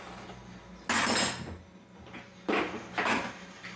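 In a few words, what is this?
stove grate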